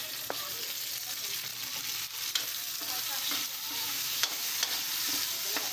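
Chopped garlic, ginger, onion and tomato sizzling in hot oil in a metal pan while a spatula stirs them, with several sharp clicks of the spatula against the pan.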